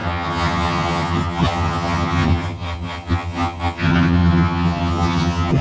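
Battery-powered motorized Thomas and Percy toy trains running along plastic track, a steady motor whir and wheel rattle. Two sharp knocks cut through, about two seconds in and again near the end.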